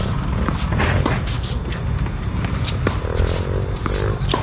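Tennis rally on an outdoor hard court: sharp racket-on-ball hits, the loudest about a second in and another near the end, with a couple of short high squeaks of tennis shoes on the court and a steady low rumble underneath.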